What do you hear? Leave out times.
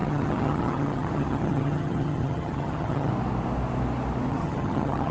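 Steady mechanical drone of a running motor under broad rumbling noise.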